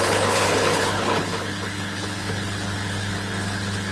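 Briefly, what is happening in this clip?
Miele CM 7750 coffee machine's built-in grinder grinding beans: a steady motor hum with a gritty grinding noise.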